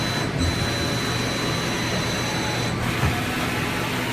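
Steady running hum and hiss of a powered-up Johnford VMC1300HD vertical machining center, with a thin high whine over a low hum and no knocks or clatter.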